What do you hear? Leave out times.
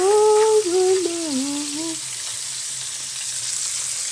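Small whole fish frying in hot oil: a steady sizzling hiss, with a few sharp clicks of metal tongs.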